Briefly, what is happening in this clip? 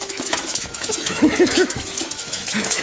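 Miniature pinschers yapping at a Roomba robot vacuum.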